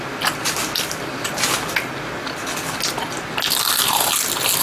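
Close-miked eating: faint crackles as dry seasoned laver is picked up with chopsticks, then crisp crunching and chewing as a mouthful is bitten, loudest from about three and a half seconds in.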